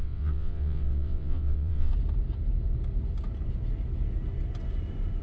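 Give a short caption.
Steady low rumble of a car's running engine heard from inside the cabin, starting just after the opening, with a few faint clicks.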